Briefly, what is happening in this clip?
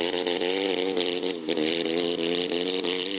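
Go-kart engine running hard, its pitch rising and falling as the revs climb and drop.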